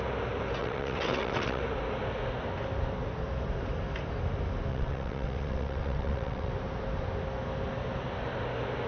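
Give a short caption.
Cat 304D mini excavator working: its diesel engine runs steadily under a held tone as the boom and bucket move dirt.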